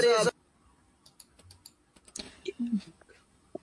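A man's voice, cut off abruptly about half a second in, then near silence broken by a few faint clicks and a brief faint murmur.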